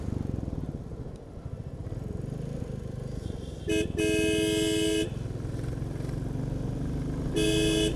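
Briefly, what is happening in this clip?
Single-cylinder Royal Enfield Bullet motorcycle engine running steadily while ridden in traffic.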